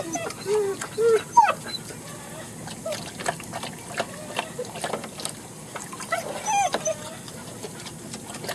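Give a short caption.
German Shepherd puppies whimpering and yelping.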